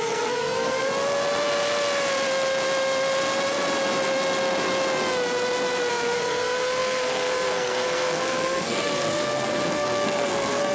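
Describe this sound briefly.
FPV quadcopter's electric motors and propellers whining steadily, the pitch rising and falling with the throttle as it manoeuvres, several motors at slightly different pitches.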